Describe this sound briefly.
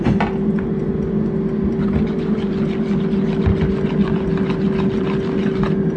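Wire whisk clicking and scraping rapidly against a plastic mixing bowl, beating flour into eggs, sugar, oil and orange juice for a cake batter. A few separate clicks come first as the liquid is poured from one bowl into the other, and a steady hum runs under everything.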